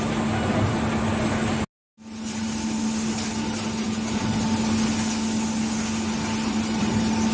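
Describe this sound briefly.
Kolbus KM 600 perfect binder running in production: a steady mechanical hum and clatter with a regular repeating beat as the machine cycles.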